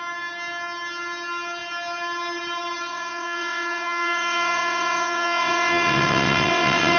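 WAP-7 electric locomotive's horn held in one long continuous blast, growing louder as the express approaches at speed. From about five and a half seconds in, the rumble and clatter of the train running through rises under it, and the horn's pitch drops as the locomotive passes.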